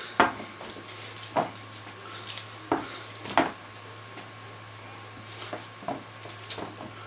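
A string of LED lights being uncoiled and spread out by hand, its plastic bulb holders and wire tapping and clicking against the tabletop in irregular, scattered taps, the loudest about half a second in and about three and a half seconds in.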